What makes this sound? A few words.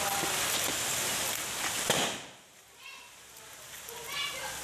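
background noise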